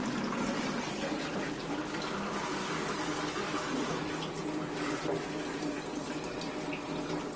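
Handheld shower wand spraying water steadily into a bathtub, rinsing a wet cat. A single short knock about five seconds in.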